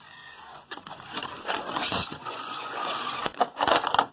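Two 3D-printed Beyblades launched into a plastic stadium, whirring and scraping as they spin across the floor. They clash in a quick run of sharp hits near the end.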